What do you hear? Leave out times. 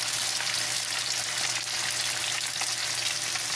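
Tilapia fillets and Brussels sprouts sizzling in olive oil and butter in two frying pans on the stove: a steady hiss with frequent small pops and crackles.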